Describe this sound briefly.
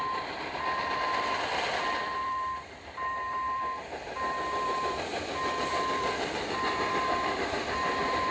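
ČSD class 434.2 steam locomotive 434.2186 approaching and passing with its train of coaches, the running noise growing louder as it nears.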